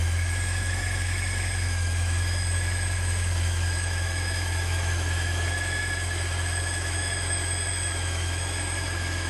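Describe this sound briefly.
Supercharged Porsche 928 V8 idling steadily, with a steady high whine over the low, even engine note. The engine is running really nice after the supercharger installation.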